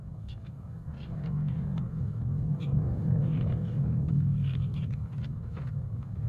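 A low rumble that swells to its loudest around the middle and then eases off, with light clicks and rustles of card 3D-puzzle pieces being handled and fitted together.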